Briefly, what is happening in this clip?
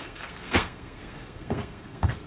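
Handling noises: a string of sharp knocks and thumps with rustling in between.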